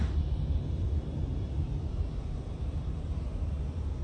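Steady low rumble of a car heard from inside its cabin, the engine and cabin drone with little high sound above it.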